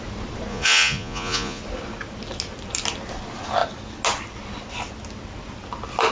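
Table knife scraping margarine out of a plastic tub and into a Thermomix steel mixing bowl, making a scattering of soft clicks and taps. The sharpest comes about half a second in and another near the end.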